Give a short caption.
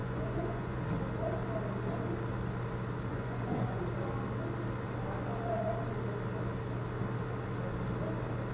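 Steady low hum with faint room noise and no speech.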